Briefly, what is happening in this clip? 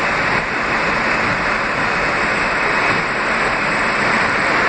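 Kawasaki R160B subway car running at speed through a tunnel.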